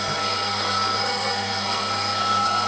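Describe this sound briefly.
Small benchtop metal lathe running, its motor and gearing giving a steady whine made of several held tones over a low hum.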